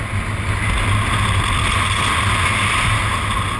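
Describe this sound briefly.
Airflow rushing over the camera microphone of a paraglider in flight.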